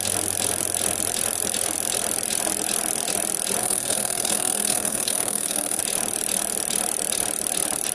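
Bicycle ride recorded on a helmet or bike camera: a steady high hiss with rattling and faint regular ticking, about three ticks a second.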